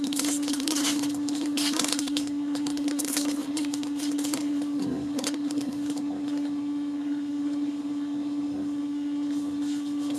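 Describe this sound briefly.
A booster pack and its trading cards being handled.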